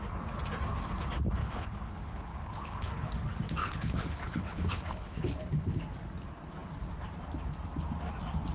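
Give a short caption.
A greyhound cross bounding about on grass: paws thudding and scuffing.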